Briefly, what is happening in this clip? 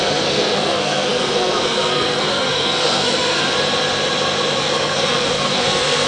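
Disc-type ATC CNC router machining center running: a steady, noisy whir with a few faint steady tones.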